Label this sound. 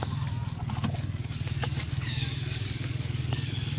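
monkey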